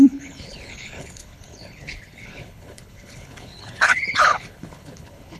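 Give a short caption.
Gray langurs squabbling over a tub of drinking water.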